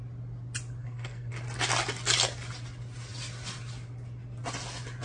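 Plastic packaging rustling and crinkling in a few short bursts as packages are handled and rummaged out of a plastic shipping bag, over a faint steady low hum.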